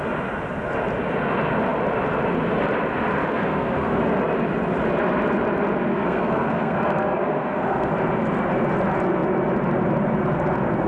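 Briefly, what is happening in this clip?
Airbus A340-300's four CFM56 turbofan engines at takeoff power, a loud steady jet roar from the climbing airliner that slowly grows louder as it comes overhead.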